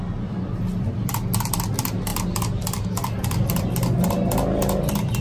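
Walking toy pigeon clicking steadily as its mechanism steps it along, about four or five clicks a second, starting a little over a second in. A steady low hum runs underneath.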